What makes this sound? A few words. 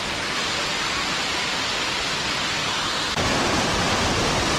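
waterfall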